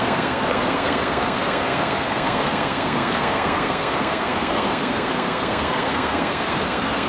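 PE protective film coating machine running: a loud, steady rushing noise from its rollers and drives, with no rhythm or changes.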